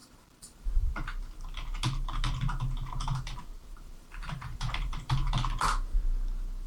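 Computer keyboard typing: two faint runs of quick keystrokes, with one louder key press near the end.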